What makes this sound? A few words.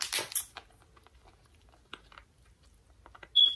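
crab shell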